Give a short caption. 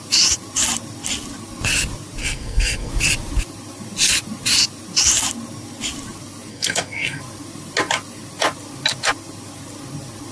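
Sharp clicks and taps of cosmetic cases being opened and handled by gloved hands.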